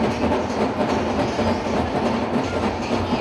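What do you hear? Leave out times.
Loud, continuous din of a dense street crowd with fast, unbroken drumming from a dhol drum band.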